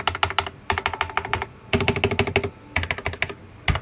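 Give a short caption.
Typing on a Tom680 mechanical keyboard with lubed Gateron Black linear switches, lubed stock stabilizers, an acrylic plate, tape and foam mods, and dye-sub PBT Cherry-profile 2048 keycaps: a steady stream of keystrokes with a few brief pauses.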